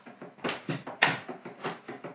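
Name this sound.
clapping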